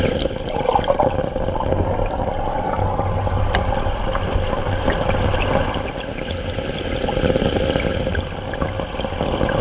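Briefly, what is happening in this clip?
Stream water rushing and gurgling as picked up by a submerged camera.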